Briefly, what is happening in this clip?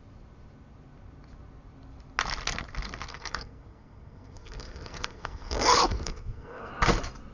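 Short, scattered bursts of rustling and scraping from pens and art supplies being handled.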